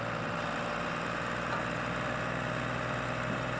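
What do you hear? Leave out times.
Farm tractor diesel engine working hard under a heavy load, a steady even drone, as it pulls a loaded trolley up a slope.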